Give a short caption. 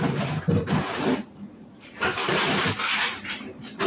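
Dishes and cutlery clattering in several irregular bursts of handling noise.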